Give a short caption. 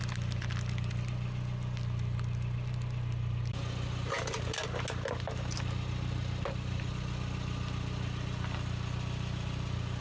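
A car engine idling steadily while its tire rolls slowly over packaged items, giving four short bursts of crackling, snapping and crunching as wrappers and their contents are crushed.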